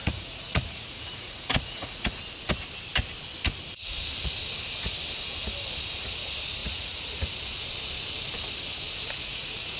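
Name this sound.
hiss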